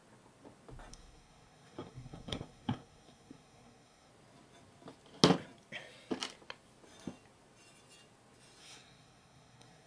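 Scattered clicks and small metal clinks as the cover screws are backed out of the Elation DP-415 dimmer pack's metal case and the screws and screwdriver are set down on a table, then the cover is lifted off. The loudest knock comes about halfway through, followed by a few lighter taps.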